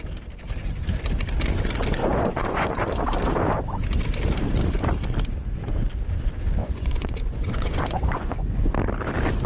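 Wind buffeting the microphone of a Knolly Delirium downhill mountain bike's rider at speed, over the hiss and crunch of its tyres on a dirt and gravel trail. Frequent knocks and rattles from the bike as it rolls over bumps and jumps.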